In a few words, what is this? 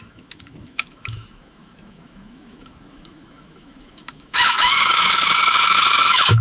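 power tool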